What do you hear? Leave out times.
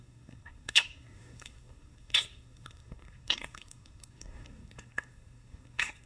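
Close-miked kisses.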